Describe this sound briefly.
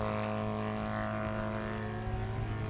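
Classic racing motorcycles passing at speed on a circuit straight. Each engine's pitch drops sharply as it goes by.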